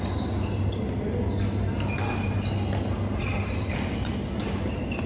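Badminton rally: sharp clicks of rackets striking the shuttlecock several times, with short squeaks of court shoes on the sports-hall floor, over a steady low hum.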